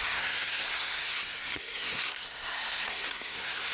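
Pool water sloshing and splashing right at the microphone, with a few faint knocks.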